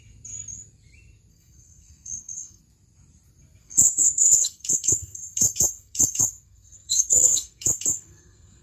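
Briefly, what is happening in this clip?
Male blue-crowned hanging parrot (serindit) calling: bursts of rapid, shrill, high-pitched chirps, several notes each, repeated with short pauses between. It is a male's call to a female.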